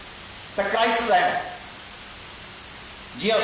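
A man speaking into microphones in two short phrases, one about half a second in and another starting near the end, with a steady hiss in the pauses between.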